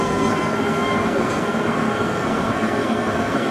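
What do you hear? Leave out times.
Tram running along its track, heard from inside the driver's cab.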